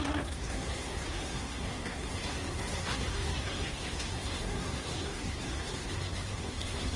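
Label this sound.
water tap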